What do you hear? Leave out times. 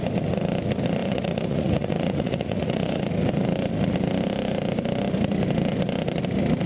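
Onboard sound of a racing go-kart's single-cylinder flathead four-stroke engine running under power, loud and steady, with other karts' engines mixed in around it.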